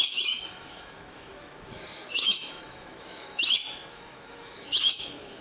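Swainson's lorikeet (rainbow lorikeet) giving loud, high-pitched screeching calls: a quick pair near the start, then three single calls roughly every second and a half.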